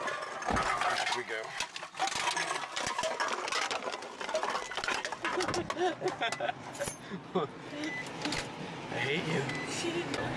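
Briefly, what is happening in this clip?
Handling noise from a camcorder being moved about inside a car: a run of knocks, clicks and rustles on the microphone.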